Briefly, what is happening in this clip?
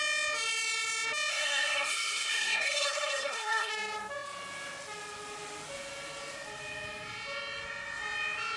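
Several German two-tone emergency sirens from a passing convoy of fire engines and ambulances, each alternating between two notes and sounding out of step with the others, over the running of truck engines.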